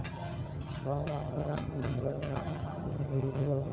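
Two metal spatulas scraping and clanking on a large flat griddle pan as hoi tod, Thai fried mussel omelette, sizzles in oil. There are several sharp scrapes in the first couple of seconds.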